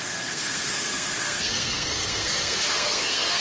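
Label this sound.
jet engine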